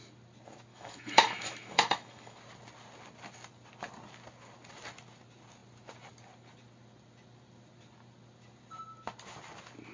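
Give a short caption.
A sharp knife slicing through a Vietnamese baguette bun on a board: faint crackling and scraping of the crust.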